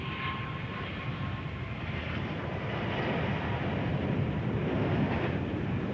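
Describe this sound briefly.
Boeing 777 airliner's twin jet engines passing low during the landing flare, a steady rumble growing louder as the aircraft nears, with a faint high whine on top.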